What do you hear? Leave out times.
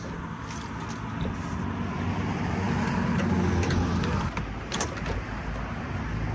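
A vehicle passing by.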